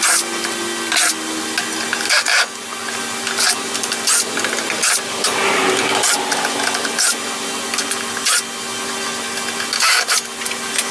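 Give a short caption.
Cordless drill-driver whirring in short runs as it backs screws out of a wooden base, with many sharp clicks and clinks from the driver and loose screws in between.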